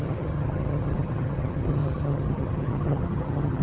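Boeing 767-300 jet engines at taxi power as the airliner turns onto the runway: a low, steady rumble with a faint steady whine. A brief hiss comes about one and a half seconds in.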